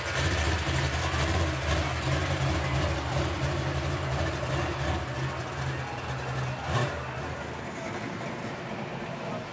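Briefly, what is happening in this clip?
Chevelle SS's V8 engine running with a deep, steady exhaust note as the car drives slowly past.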